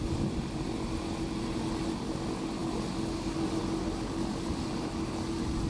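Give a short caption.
Turbine helicopter running on the ground with its rotor turning, ready for takeoff: a steady whine over a continuous rushing roar.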